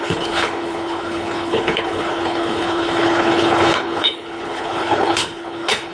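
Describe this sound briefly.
Hand hammer blows on a red-hot wrought iron bar being bent around a hardy tool in the anvil. The blows come in uneven groups.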